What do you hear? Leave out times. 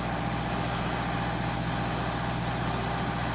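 Tractor engine running steadily under load while it drives a tractor-mounted post-hole digger auger boring into the soil.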